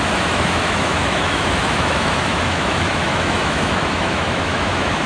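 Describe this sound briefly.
Steady rushing noise of a flooding river's water.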